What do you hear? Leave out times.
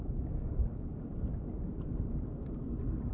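Steady wind noise on the microphone over water lapping against a plastic kayak hull, with a few faint ticks.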